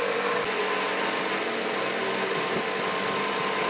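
Ukraina-5 16 mm film projector running: the steady, rapid mechanical clatter of its film-advance mechanism, keeping an even level.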